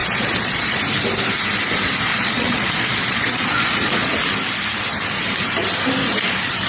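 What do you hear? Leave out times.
Sliced potatoes and onions sizzling in hot oil in a frying pan.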